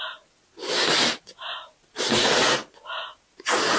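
A person blowing up a latex balloon by mouth: three long, breathy blows about a second and a half apart, with a short intake of breath between each.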